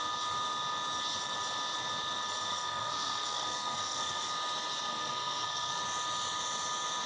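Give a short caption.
Boeing CH-47 Chinook helicopter's twin turboshaft engines running on the ground with its rotors turning: a loud, steady, high-pitched turbine whine.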